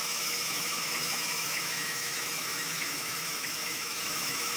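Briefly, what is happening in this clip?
Large belt-driven band saw running steadily while its blade rips lengthwise through a thick hardwood plank, a loud, even hiss over a steady hum.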